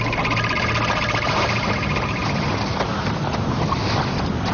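Rapid footfalls of running animals over a steady, dense rumbling noise.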